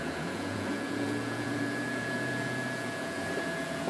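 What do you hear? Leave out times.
Electric blower fan of an airblown inflatable spider running steadily: a soft hiss with a faint high whine.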